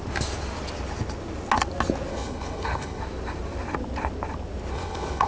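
Plastic hair-styling tool handled close to the microphone: soft small taps and rustling, with two sharp clicks nearly four seconds apart.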